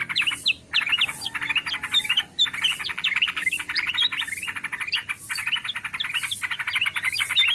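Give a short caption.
Bulbuls chattering and calling in a dense, unbroken stream of quick chirps, from a looped bird-lure mix of yellow-vented bulbul (trucukan) with kutilang emas and kutilang sutra calls.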